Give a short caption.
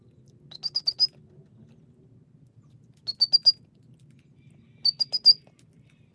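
Green rosella calling.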